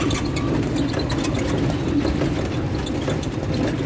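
A motor vehicle running steadily, heard as a continuous low rumble with scattered light clicks and rattles.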